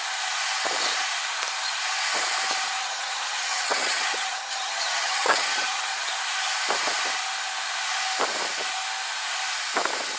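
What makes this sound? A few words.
hiss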